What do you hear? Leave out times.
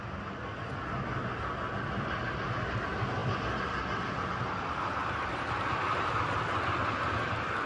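OO gauge model trains running on the track.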